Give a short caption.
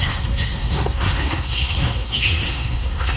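Forest ambience: a steady high-pitched insect drone over a low rumble.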